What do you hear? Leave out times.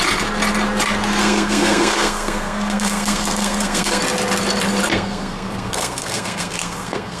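Pizza wheel cutter rolling and pressing through a baked pizza crust on a wooden board: irregular crunching, rubbing and clicking strokes as the pizza is cut into slices.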